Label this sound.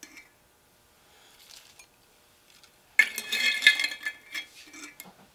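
spoon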